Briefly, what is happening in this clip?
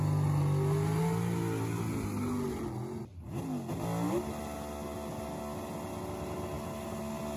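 Drag race cars' engines revving in short separate clips.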